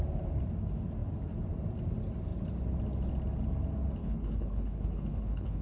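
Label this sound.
car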